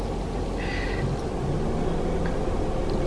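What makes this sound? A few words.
vehicle engine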